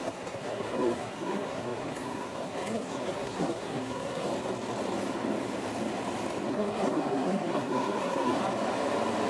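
A pack of BriSCA F1 stock cars' V8 engines running at low speed, a dense steady rumble that grows slightly louder toward the end.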